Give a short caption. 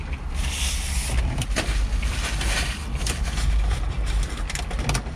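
Paper napkin rustling and crinkling as greasy hands are wiped, with a few light clicks, over a steady low rumble of a parked car's cabin.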